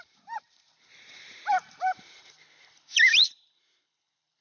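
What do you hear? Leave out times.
Border collie giving short, high-pitched, excited barks and yelps, about a dozen in all, some singly and some in quick runs of three or four.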